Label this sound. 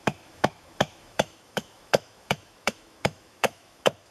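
hatchet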